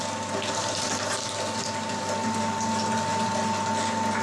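Electric meat grinder running steadily with a constant whine, grinding fatty pork through its coarsest (20 mm) plate.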